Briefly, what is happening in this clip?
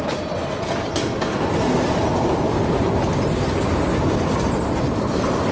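Freight train of tank cars rolling past, wheels clicking over rail joints with a steady high-pitched ring from the wheels.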